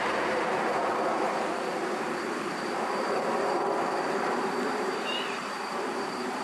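A brief, faint cat meow about five and a half seconds in, over steady outdoor background noise with a thin, high, steady tone.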